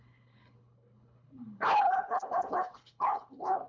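A dog barking: a quick run of about eight sharp barks, about four a second, starting a little under two seconds in, over a faint steady hum.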